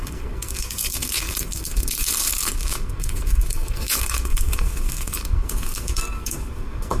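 A foil trading-card pack, a 2015 Bowman Draft hobby pack, being torn open by hand, its wrapper crinkling and crackling in bursts. The loudest burst comes about two seconds in and a shorter one about four seconds in.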